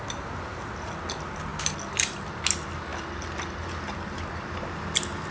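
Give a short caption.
Close-miked chewing of a fried Indonesian snack (gorengan), with a few sharp, crisp crackles over a steady low hum.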